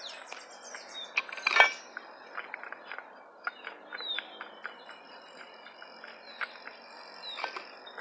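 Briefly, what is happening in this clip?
Sharp metal clinks and taps of hand tools against a brush cutter's three-tooth steel blade and its retaining nut as the blade is loosened and taken off, over a steady outdoor hiss.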